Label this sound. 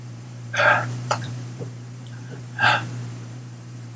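breath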